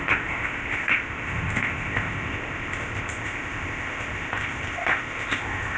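A spoon clinking against a bowl five or so times at uneven intervals while raw chicken pieces are stirred in their marinade.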